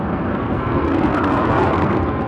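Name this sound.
airplane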